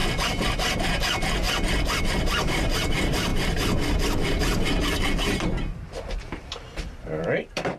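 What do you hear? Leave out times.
Hacksaw cutting through PVC pipe with quick, even back-and-forth strokes, sawing the pipe off above a glued fitting.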